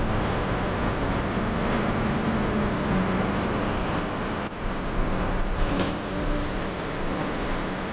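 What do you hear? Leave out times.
Outboard motor of a center-console boat running steadily as the boat cruises past, with the rush of water and wake along the hull.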